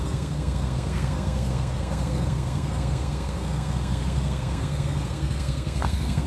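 A small pickup truck's engine idling steadily, a low even rumble.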